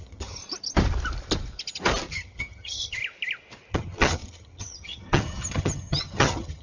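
Short bird chirps, broken up by a series of sharp knocks and thuds.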